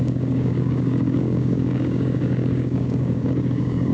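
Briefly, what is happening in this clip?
A light aircraft's piston engine and propeller droning steadily in flight, heard from inside the cabin.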